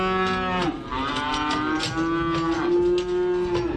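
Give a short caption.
Cattle mooing.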